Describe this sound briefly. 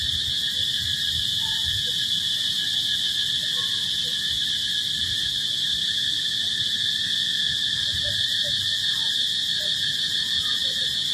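Steady, high-pitched chorus of forest insects droning without a break, with a few faint short chirps over it.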